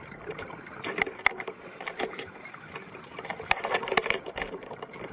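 Underwater recording of a scuba diver's exhaled regulator bubbles, heard as two crackling bursts of bubbling about a second in and again around three and a half seconds in, over a steady underwater hiss.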